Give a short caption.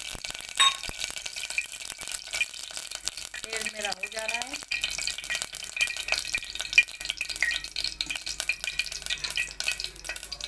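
Mustard oil heating in a pressure cooker, sizzling with a fine, steady crackle.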